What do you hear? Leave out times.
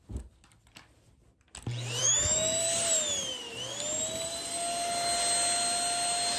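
Keromee handheld dust mite vacuum cleaner: a few light handling clicks.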